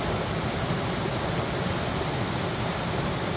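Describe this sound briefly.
River water rushing over and around rocks: a steady, unbroken noise.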